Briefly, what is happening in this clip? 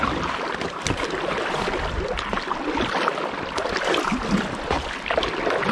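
Kayak paddle strokes dipping and pulling through lake water.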